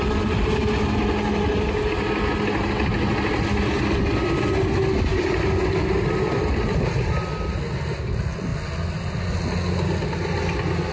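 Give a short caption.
Bulldozer's diesel engine running steadily nearby, with a back-up alarm beeping now and then as it works.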